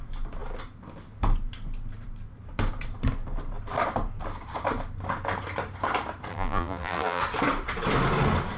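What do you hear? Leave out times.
A cardboard trading-card box and its inner case being handled and opened by hand: scattered clicks, taps and rustles of cardboard and packaging.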